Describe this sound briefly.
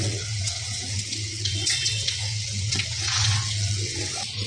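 Kachoris deep-frying in hot oil in a wok, a steady sizzle with a few sharp clicks of metal tongs against the pan.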